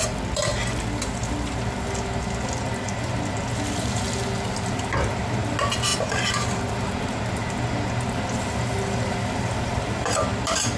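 A metal utensil clinking and scraping in a hot frying pan in short clusters, about half a second in, around five and a half to six and a half seconds in, and near the end, as garlic butter and herbs are spooned out of the pan onto a seared steak. A faint steady sizzle of butter runs underneath.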